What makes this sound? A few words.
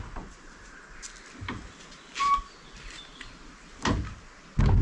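knocks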